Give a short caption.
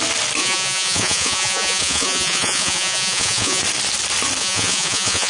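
Ghee in a steel kadai crackles faintly with a few light clicks.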